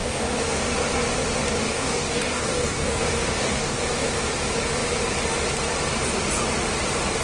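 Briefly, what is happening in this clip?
Steady drone of a city bus heard from inside its cabin, the engine and air conditioning running at an even level.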